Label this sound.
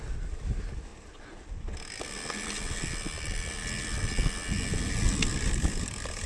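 bicycle freehub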